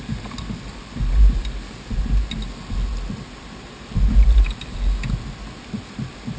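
Low rumbling bumps and buffeting on a kayak's deck-mounted camera, swelling loudest about a second in and again about four seconds in, with a few faint clicks as the paddler handles gear at his chest.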